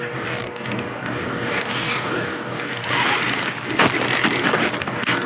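Spinning reel cranked steadily against a hooked fish, a mechanical ratcheting with one sharp click about four seconds in.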